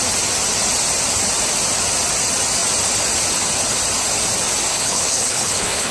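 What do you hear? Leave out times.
Water from a small forest waterfall spilling down several cascades over rock ledges into shallow pools.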